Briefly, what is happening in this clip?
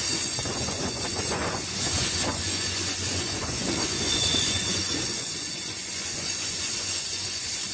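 Freight train of tank cars rolling past at speed.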